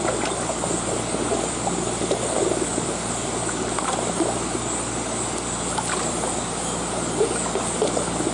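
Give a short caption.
Water trickling and splashing in a fish tank, with many small splashes as fish snatch pieces of fish fillet at the surface, over a steady low hum.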